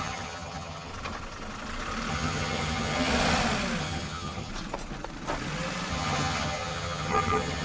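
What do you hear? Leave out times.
VAZ 2121 Niva's carburetted four-cylinder petrol engine revving as the car pulls away.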